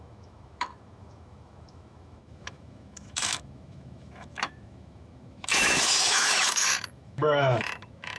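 Milwaukee M12 half-inch stubby impact wrench hammering for about a second and a half on the 32 mm crankshaft damper bolt of a Jeep 5.2L V8, breaking the bolt loose and backing it out. A brief burst from the wrench comes a couple of seconds earlier, with a few light clicks of the tool and socket around it.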